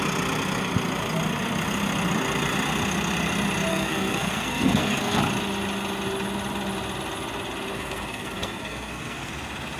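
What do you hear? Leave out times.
Diesel engine of a John Deere 595D wheeled excavator running steadily as it digs and dumps soil, with a few sharp knocks.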